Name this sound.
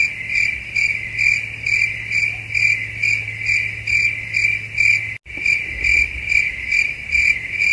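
cricket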